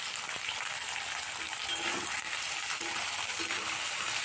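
Green peas and onions sizzling in mustard oil in a steel kadhai, with a metal spatula stirring them and clicking and scraping against the pan many times.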